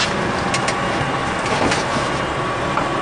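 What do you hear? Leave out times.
Steady hum of cockpit machinery and air with scattered light clicks and knocks from hands working the overhead escape hatch and its fittings.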